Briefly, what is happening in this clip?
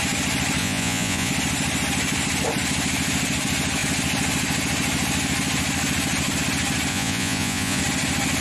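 Sawmill band saw ripping a dry teak log lengthwise, its drive running steadily under load with a low hum and the hiss of the blade in the wood.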